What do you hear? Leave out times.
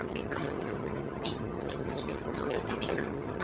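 Chocolate being eaten: scattered small wet clicks and squishy chewing sounds over a steady low background hum.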